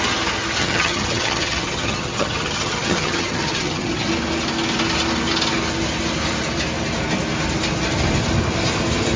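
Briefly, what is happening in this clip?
Electric industrial drum wood chipper running: a steady mechanical drone with a constant hum, slowly growing louder.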